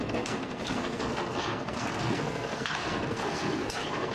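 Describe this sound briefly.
Automatic thermocouple assembling machine running: a dense, irregular clatter of small parts over a continuous mechanical hiss.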